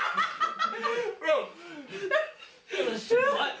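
A group of young people snickering and laughing, trying to hold mouthfuls of water in, with a shouted 'Bro!' about a second in. The laughter comes in bursts, loudest near the start and again near the end.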